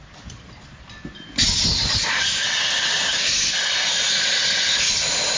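Compressed-air blow gun blasting into the opened two-stroke engine. It starts suddenly about one and a half seconds in as a loud, steady hiss, blowing out dust and metal crumbs before the new piston goes in.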